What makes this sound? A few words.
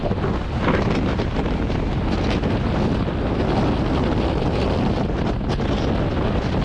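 wind noise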